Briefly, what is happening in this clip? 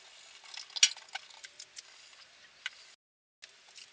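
Stain-soaked tissue paper wiping across bare guitar-body wood: a faint, scratchy rustle with a few sharp ticks.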